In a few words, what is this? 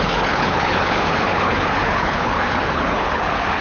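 traffic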